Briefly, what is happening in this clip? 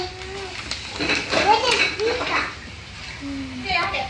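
Young children's voices in short spells of talk or babble with no clear words.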